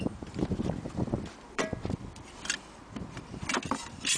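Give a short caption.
Irregular taps, clicks and light metallic clinks from handling an antique rosewood vanity box and its metal-lidded fittings.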